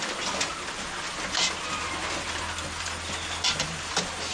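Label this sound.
cookware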